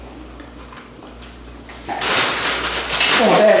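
A few faint clicks of food being handled, then a person's voice: a loud breathy rush about two seconds in that turns into a voiced, falling groan near the end.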